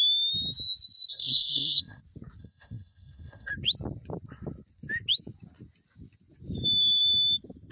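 A stock handler's whistle commands to a working sheepdog: a long whistle rising slightly in pitch, two short sharply upswept whistles, then a steady held whistle near the end. Low irregular thuds and rustling of movement over grass run underneath.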